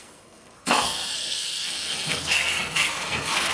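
Fully pneumatic stencil cleaner starting up about half a second in: a sudden, loud, steady hiss of its air-driven wash cycle, which keeps running.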